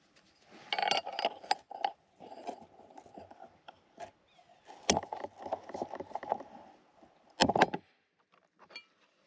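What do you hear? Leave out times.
Hand-operated rebar bender bending number 3 rebar into a small stirrup: irregular metal clanks, clinks and scraping of steel bar against the bender.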